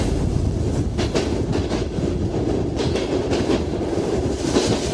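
A train running along the track: a steady rumble with scattered clicks of the wheels over the rails.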